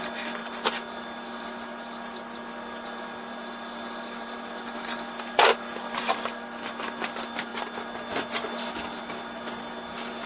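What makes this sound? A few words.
workshop noise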